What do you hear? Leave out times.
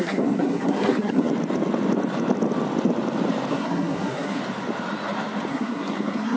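JR 205 series electric commuter trains passing on a curve. The first rolls by close with the clickety-clack of wheels over rail joints and fades away.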